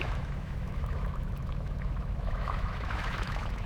sea weaves through black mussels
Trieste, Italy, 8 September 2013, 16:41